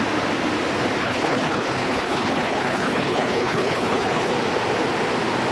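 Montreal Metro rubber-tyred train rolling along the station platform: a steady rushing noise that holds an even level throughout.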